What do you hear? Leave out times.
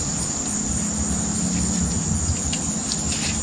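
Steady high-pitched insect trill over a low background rumble, with scattered faint clicks from handling a hydraulic flaring tool and copper tubing.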